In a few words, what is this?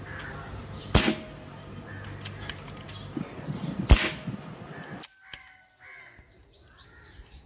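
air rifle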